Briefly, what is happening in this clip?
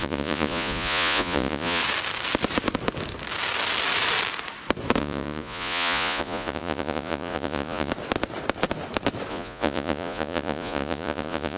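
Aerial fireworks display.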